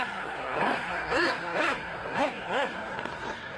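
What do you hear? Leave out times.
Nitro engine of a Losi 8IGHT RC buggy geared with a 14-tooth clutch bell, revving up and down in a series of rising and falling whines as the buggy is driven.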